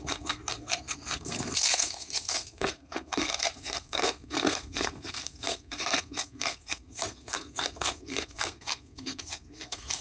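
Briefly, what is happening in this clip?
Lumps of charcoal being bitten and chewed close to the microphone: a rapid, continuous run of sharp, brittle crunches, with a couple of brief pauses.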